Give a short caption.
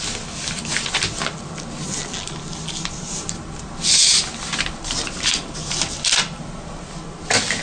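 Rustling of shirt fabric and a paper pattern being handled on a table, with scattered soft clicks and taps as pins are set to mark a bust dart.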